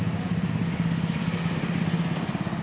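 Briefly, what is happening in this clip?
A small engine idling steadily, a fast, even low pulsing.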